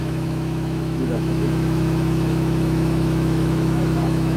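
An engine runs steadily at idle, giving a constant low hum.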